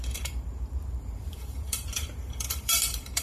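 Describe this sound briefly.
Light metallic clicks and clinks of a cleaning rod and its mop end being handled at a shotgun barrel's muzzle as the mop is taken off.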